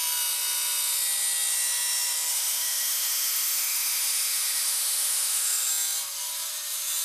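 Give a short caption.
Power cutting tool cutting about a quarter inch off the lip of a metal car floor pan so the pan will sit flush.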